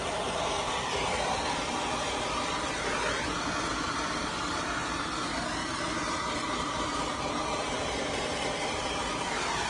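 Handheld gas torch burning with a steady hiss, played over wet acrylic paint to raise cells in the pour.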